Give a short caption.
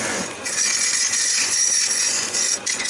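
Wood lathe spinning a wooden blank while a hand-held chisel cuts into it, a continuous rough scraping as shavings peel off.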